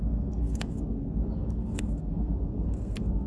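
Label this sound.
tortoise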